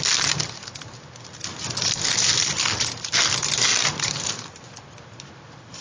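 Foil trading-card pack wrappers crinkling and tearing as packs are ripped open, in two bouts: a brief one at the start and a longer one from about one and a half seconds in to nearly five.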